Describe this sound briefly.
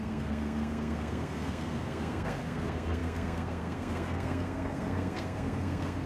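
Vintage electric tramcar running on street track, heard from inside its wooden cab: a steady rumble with a whine that rises and falls in pitch, and scattered clicks and knocks from the running gear.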